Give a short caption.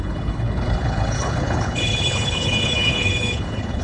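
Road traffic in a jam, a steady low rumble of engines.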